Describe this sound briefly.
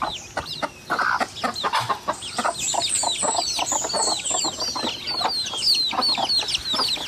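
A flock of native chickens: chicks peeping rapidly and continually.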